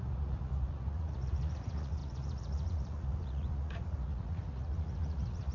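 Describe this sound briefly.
Outdoor ambience with a steady low rumble.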